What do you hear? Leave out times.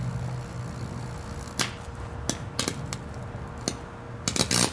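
Vintage Hamilton Beach blender motor running during a deliberate burnout, a steady hum.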